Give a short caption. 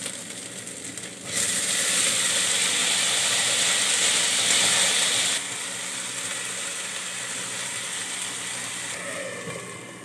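Spices and sliced onions frying in hot oil in a non-stick kadai: a steady sizzle, with a spatula clicking and scraping as it stirs.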